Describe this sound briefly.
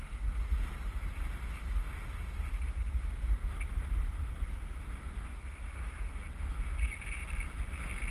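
Wind buffeting the microphone of a camera carried by a skier moving downhill, a gusting low rumble, over the hiss of skis sliding on packed snow that swells now and then.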